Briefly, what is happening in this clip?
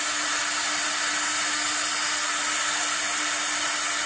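Wood CNC router's 6 kW air-cooled spindle running steadily while its tapered carving bit cuts a softwood log turned on the rotary axis. The sound is a steady hum under an even hiss, with no change in pitch or level.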